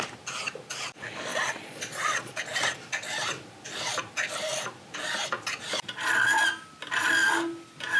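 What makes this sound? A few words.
file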